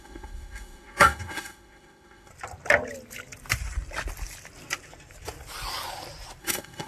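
A handful of sharp knocks at uneven intervals, the loudest about a second in, the next one followed by a brief ringing tone.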